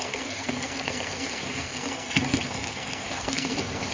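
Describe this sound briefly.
A steady stream of water pouring and splashing into water, beginning abruptly and running evenly without a break.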